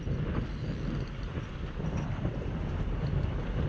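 Boat motor running steadily at trolling speed, a low rumble mixed with wind and water noise on the microphone.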